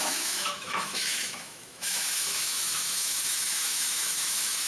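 Venison loin searing in a hot frying pan, sizzling steadily. The sizzle fades for about a second, then comes back abruptly, with a couple of light knocks early on.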